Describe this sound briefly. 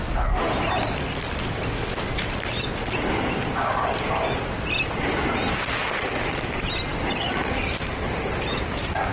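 Short-beaked echidna foraging, faint rustling and scratching in dry leaf litter as it noses and digs for ants, with a few soft bird chirps.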